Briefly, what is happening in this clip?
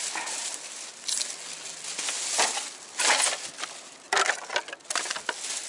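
Plastic garbage bag rustling and crinkling as broken pieces of painted plywood are stuffed into it, with the wooden pieces clattering against each other and feet crunching on gravel.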